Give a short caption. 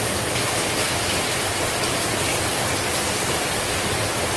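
Hurricane rain and wind: a steady, dense hiss of heavy rain, blown by gusting wind.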